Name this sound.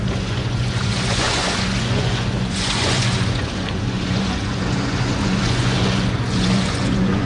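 ship engine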